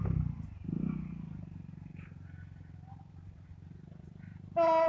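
Low, throbbing rumble of the approaching freight train's diesel locomotive, strongest in the first second or so and then fading. Near the end a loud horn blast sounds, one steady tone.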